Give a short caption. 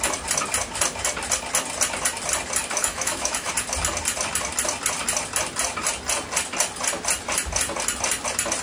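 Swiss lever pocket watch in a silver case ticking with a quick, even beat. It has just been cleaned and oiled and is running well.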